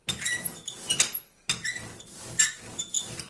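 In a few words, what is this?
printing ink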